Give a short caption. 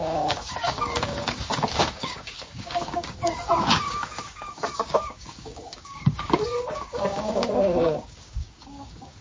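Chickens clucking, many short calls throughout, with scattered sharp clicks and knocks.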